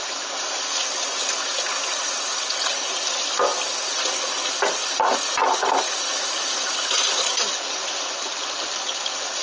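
Tap water running steadily into a stainless steel sink while dishes are washed, with dishes and cutlery clinking against each other and the sink a few times, mostly in the middle of the stretch.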